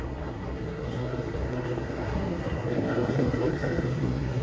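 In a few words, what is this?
commuter train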